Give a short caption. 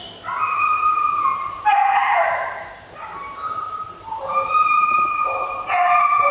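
Dogs whining, with a run of high, drawn-out cries, some higher and some lower, over a steady low hum.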